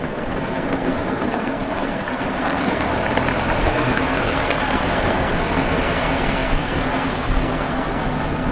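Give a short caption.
New Holland C227 compact track loader's diesel engine running as the machine is driven about on its rubber tracks, getting louder in two stretches while it travels.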